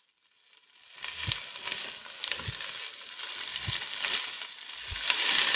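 Sliced onions and coconut pieces sizzling in hot oil in a pan while being stirred with a wooden spatula: a steady sizzle, growing louder, with soft knocks of the spatula about once a second. It starts after a second of silence.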